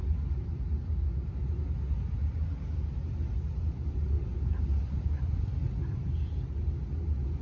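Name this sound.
boat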